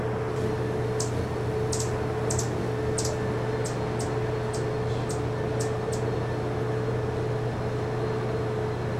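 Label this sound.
machine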